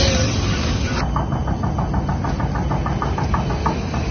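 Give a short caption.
Mountain bike passing with a rush of tyre noise.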